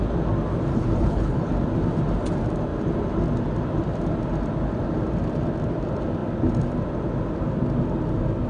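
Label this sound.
car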